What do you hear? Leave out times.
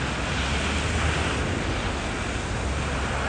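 Wind gusting on the microphone over a rushing outdoor hiss in a snowstorm.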